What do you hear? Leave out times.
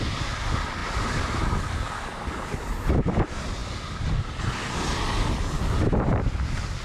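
Wind buffeting the microphone of a skier moving down an open snow slope, a steady rushing noise with heavy low rumble, mixed with the hiss of skis sliding over snow.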